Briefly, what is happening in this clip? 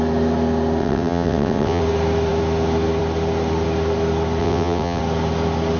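Cessna 172 Skyhawk's piston engine and propeller heard from inside the cabin, running steadily in cruise flight with a constant drone.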